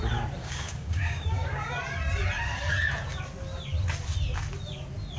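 Chickens clucking, with many short falling chirps repeating throughout, over a steady low rumble.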